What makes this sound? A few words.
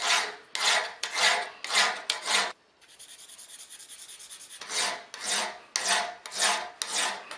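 metal file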